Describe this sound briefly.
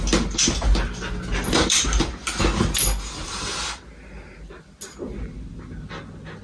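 Alaskan Malamute puppy tussling with a cat on a bed.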